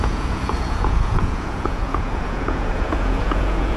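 City street ambience: a steady low rumble with faint light ticks, a few each second.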